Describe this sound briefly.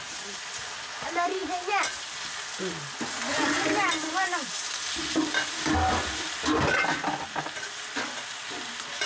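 Leafy greens sizzling in a black wok over a wood fire while being stirred with a wooden spatula, with occasional knocks of the spatula against the pan.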